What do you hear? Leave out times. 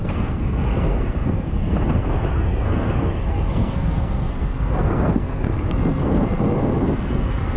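Loud, steady wind buffeting the microphone, a dense low rumble with no clear pitch.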